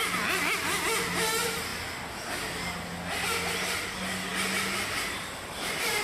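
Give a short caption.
Several 1/10 electric RC touring cars running laps, their motors whining up and down in pitch as they accelerate and brake.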